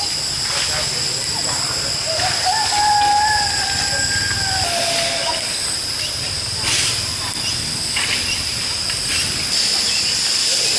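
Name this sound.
rooster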